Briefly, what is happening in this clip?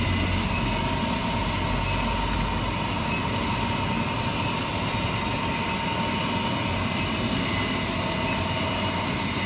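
Small induction melting furnace running at power to heat a glowing crucible: an even mechanical hum and whine with a few thin steady tones and faint regular ticks.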